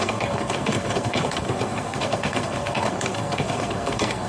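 Computer keyboard being typed: a quick, irregular run of light key clicks.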